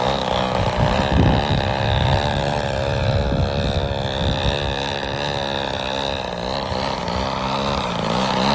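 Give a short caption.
Radio-controlled aerobatic model airplane's motor and propeller running in flight.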